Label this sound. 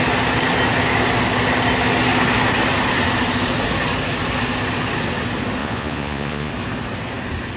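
truck engine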